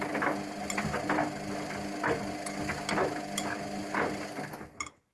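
Luxor WM 1042 front-loading washing machine in its wash phase, the drum turning: a steady motor hum with irregular sharp knocks and splashes of wet laundry tumbling in sudsy water. The sound cuts off suddenly about five seconds in.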